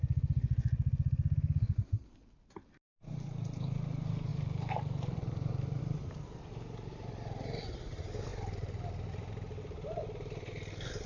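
Motorcycle engine running close up with fast, even firing pulses; it cuts off abruptly about two seconds in. Then motorcycle engines ride slowly up a muddy gravel track, loud at first and settling to a steadier, quieter running.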